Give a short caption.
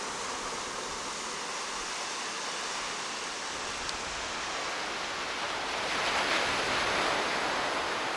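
Small ocean waves breaking and washing over the sand in shallow water: a steady hiss of surf that swells louder several times as waves come in.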